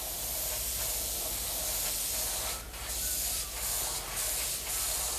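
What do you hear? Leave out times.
Airbrush spraying paint with a steady hiss of air as it shades the top of a crankbait lure. A low steady hum runs underneath.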